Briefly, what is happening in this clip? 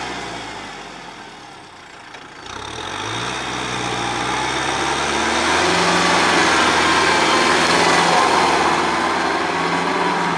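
Kubota M6040 tractor's four-cylinder diesel engine running under load as it drives a rear rotary tiller through the soil.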